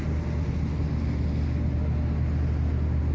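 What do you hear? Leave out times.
A passenger ferry's engine running at cruising speed, heard on deck as a loud, steady low drone.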